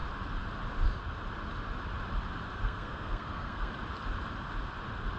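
Steady rush of flowing river water, with wind buffeting the microphone in an uneven low rumble.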